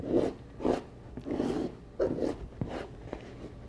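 Shredded potato being put into a bowl of wet shredded zucchini: about five short, soft, wet crunching sounds from handling the grated vegetables.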